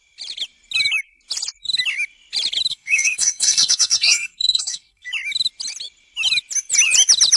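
Many caged exotic finches, zebra finches among them, chirping. They give quick runs of short calls, some sliding up and down in pitch, with brief gaps between the runs.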